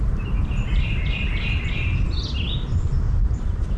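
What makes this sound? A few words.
songbird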